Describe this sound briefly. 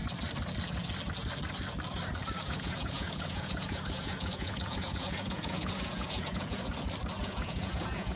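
Antique Little Giant steam engine running steadily, with a fast, even beat.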